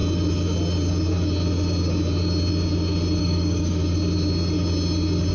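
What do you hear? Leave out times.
Yakovlev Yak-42D's Lotarev D-36 turbofan engines, heard inside the cabin, running steadily at idle with a whine of several tones over a low hum.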